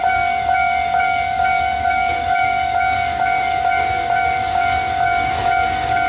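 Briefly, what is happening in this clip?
Railway level-crossing warning bell ringing in a steady, rapid ding-ding rhythm. Over it, an Ohmi Railway 100-series electric train runs in.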